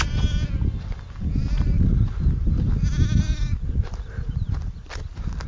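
A newborn lamb bleating: a few high, quavering bleats, the longest about two and a half seconds in.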